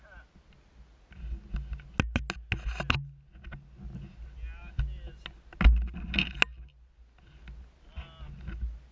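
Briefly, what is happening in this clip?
A fallen Kawasaki dirt bike being hauled upright on loose rock: scuffing and handling noise with sharp clunks.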